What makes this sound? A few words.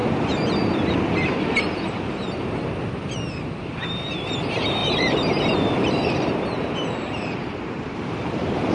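ocean waves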